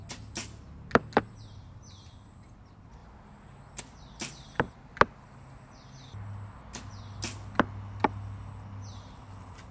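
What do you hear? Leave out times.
Sanlida Hero X10 compound bows being shot in turn: about twenty sharp snaps of the strings releasing arrows, scattered irregularly and some in quick pairs. Short, repeated falling bird chirps and a steady high insect drone run underneath.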